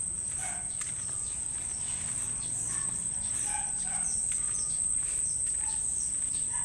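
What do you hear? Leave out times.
Birds chirping over a steady high insect drone.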